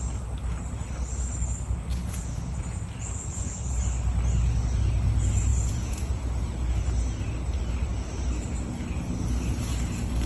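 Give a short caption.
A chorus of insects chirping, many short high chirps repeating over a steady high trill, with a low rumble underneath that swells a few times.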